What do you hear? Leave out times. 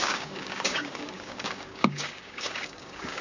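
Footsteps crunching on gravel.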